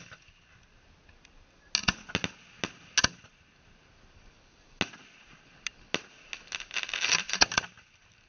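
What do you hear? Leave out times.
Fireworks going off as they are fired from ground racks of mortar tubes.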